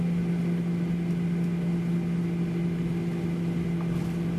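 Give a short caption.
Airliner cabin noise while taxiing: the jet engines and cabin systems keep up a loud, steady hum with a strong low drone.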